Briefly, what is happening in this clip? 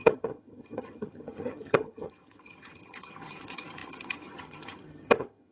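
Small wire whisk beating chilled, thickened homemade margarine in a glass bowl: the wires click and scrape against the glass in irregular runs of strokes.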